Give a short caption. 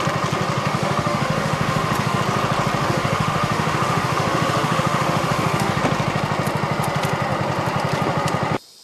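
Small single-cylinder gasoline mud-motor engine, about 6.5 horsepower, running steadily with an even, rapid firing pulse while pushing the boat.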